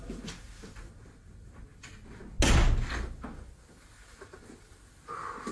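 A door slams shut once, about two seconds in, with a short ringing tail.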